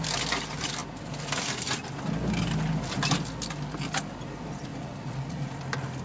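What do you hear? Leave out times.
Vehicle engine running inside the cab as it drives a rough, snowy track, its low note rising and falling with the throttle. Loose rattles and knocks from the body and interior as it jolts over bumps.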